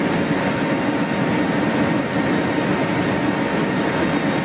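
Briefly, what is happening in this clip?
Military transport aircraft in flight, heard from the cargo hold with the rear ramp open: a loud, steady engine drone with a few constant tones over a rush of air, unchanging throughout.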